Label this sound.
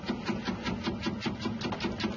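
slicing machine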